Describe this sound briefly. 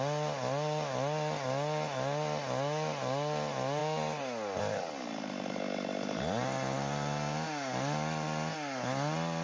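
Stihl MS 382 two-stroke chainsaw ripping lengthwise along a log, its engine note wavering up and down in a quick, even rhythm as the saw is worked through the cut.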